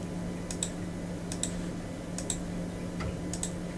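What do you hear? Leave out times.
Computer mouse clicking.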